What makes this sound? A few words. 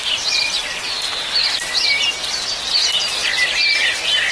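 birds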